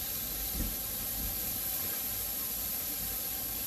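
Beef pieces searing in smoking-hot nonstick frying pans: a steady sizzle as the meat browns.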